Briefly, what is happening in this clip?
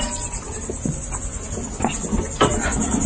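Steady high-pitched insect buzz, with scattered short knocks and clicks from someone moving about on a boat's deck.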